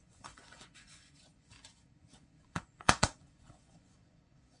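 Handling of a paper DVD booklet and a plastic DVD keep case: soft paper rustles, then about three seconds in a sharp click followed by two loud plastic clacks as the case is snapped shut.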